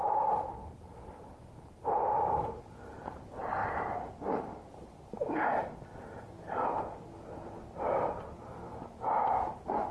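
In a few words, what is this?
breathing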